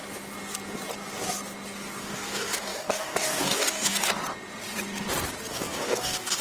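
A motor-driven machine running with a steady low hum, with scattered sharp knocks and clatter. The hum breaks off about five seconds in with a low thump.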